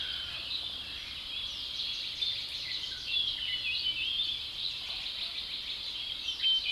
綠屋民宿, Nantou County - Early morning
Crowing sounds, Bird calls, at the Hostel